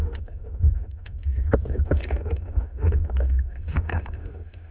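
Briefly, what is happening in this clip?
Underwater sound heard through a camera's waterproof housing: a low rumble of water moving past the housing.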